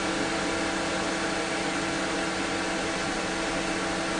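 2 kW diesel air heater running, its blower fan giving a steady hum.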